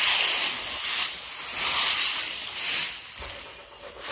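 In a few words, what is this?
straw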